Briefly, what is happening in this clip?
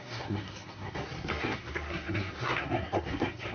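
American bully dogs panting and breathing hard while play-wrestling, in irregular short breaths.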